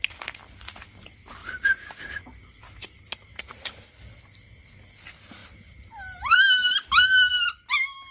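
A puppy crying: a faint whine about one and a half seconds in, then three loud, high-pitched yelps in quick succession, each rising in pitch, and a short falling whimper near the end. Light clicks and scuffs of paws sound underneath.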